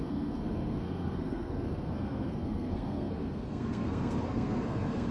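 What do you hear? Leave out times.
Steady cabin noise inside an Airbus A350-900 airliner.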